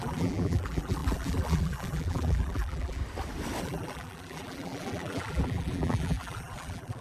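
Wind buffeting the microphone in uneven gusts over the wash of water along the hull of a sailboat under way.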